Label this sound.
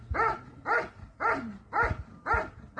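dog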